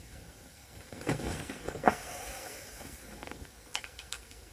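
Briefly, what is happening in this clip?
Handling noise of a phone camera being moved and set up.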